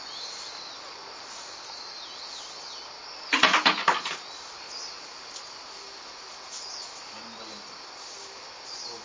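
Coins dropped into a wooden shrine offertory box: a brief clatter and clink about three seconds in, over a steady high drone of insects.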